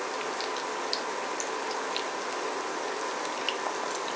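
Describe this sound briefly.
Breaded chicken nuggets sizzling and crackling in shallow oil in a ceramic pan.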